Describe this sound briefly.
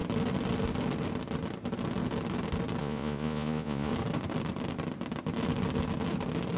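A dense barrage of aerial firework shells bursting in rapid succession.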